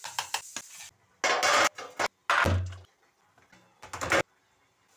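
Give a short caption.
Kitchen handling noises: a string of short, sharp knocks and clatters from a wooden chopping board, an aluminium saucepan and a large metal tray, with a few brief rustling scrapes.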